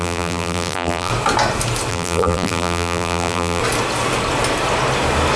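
A few light metallic knocks and scrapes, in three short clusters about a half to two and a half seconds in, as the front brake caliper is slid over the new pads and seated. A faint steady hum sits under them.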